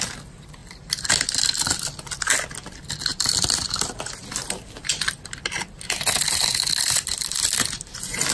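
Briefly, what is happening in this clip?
Utility knife blade slicing through a bar of soap scored into a grid, the small cubes crunching and crumbling off in a series of crisp scraping strokes.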